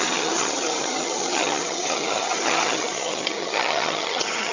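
New York City subway train running at speed through a tunnel, heard from inside the car: a steady, loud rush of wheel and rail noise.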